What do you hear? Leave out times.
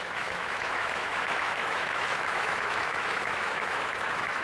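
Audience applauding.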